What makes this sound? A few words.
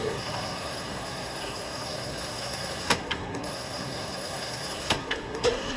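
nutrunner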